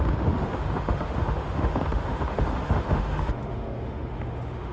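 Wind rushing and buffeting the microphone alongside a moving car. About three and a half seconds in it cuts off suddenly to a quieter background with a low steady hum.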